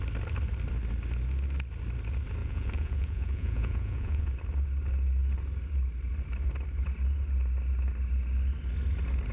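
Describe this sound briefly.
KTM 1190 Adventure's V-twin engine running under load on a gravel climb, heard from the rider's position, with a heavy low rumble.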